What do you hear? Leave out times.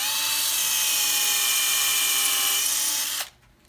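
Makita drill boring pilot holes for nails into a glued-up block of basswood and mahogany.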